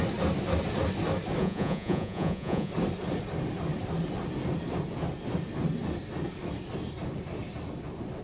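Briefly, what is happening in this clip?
Automatic car wash machinery running, heard from inside the car.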